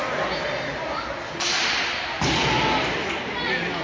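Ice hockey play in a rink: two sharp cracks of stick and puck, about one and a half seconds in and again under a second later. The second is louder and heavier, and it rings on in the arena.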